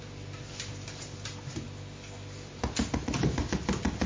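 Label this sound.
puppy footsteps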